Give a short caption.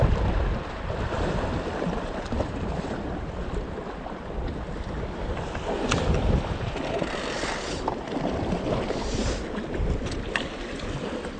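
Sea wind buffeting the microphone over the wash of swell against the rocks, with a few small clicks.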